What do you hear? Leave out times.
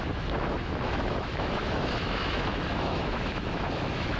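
Wind buffeting the microphone over the steady rumble of a moving vehicle on the road.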